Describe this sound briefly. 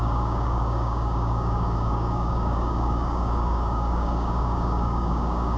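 Cessna 172's piston engine and propeller droning steadily, heard inside the cabin.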